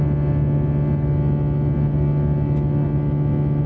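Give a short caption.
Airbus A321 passenger cabin in flight: a steady jet engine drone with a strong low hum and many steady tones above it, over a low rushing noise.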